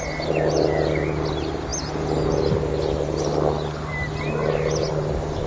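Small birds chirping and singing in many short, quick notes that rise and fall, over a steady low hum.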